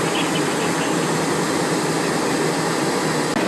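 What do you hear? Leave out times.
Steady jet aircraft noise on an airport ramp, heard from inside a Cessna Citation Encore's cockpit.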